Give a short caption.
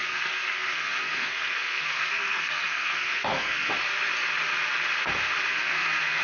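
Tesco 3 kW electric kettle heating a single mug of water: a steady hiss that grows louder as the water heats toward the boil.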